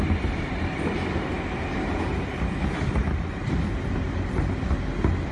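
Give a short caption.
Inside a moving R143 subway car: the steady rumble and rattle of the car running on the rails, with a few sharp clicks late on.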